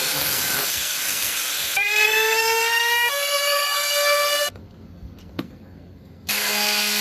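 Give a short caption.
Woodworking tool sounds in turn: a handheld electric circular saw running through wood.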